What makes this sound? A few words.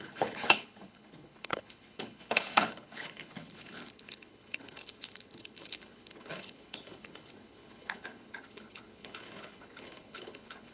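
handling noise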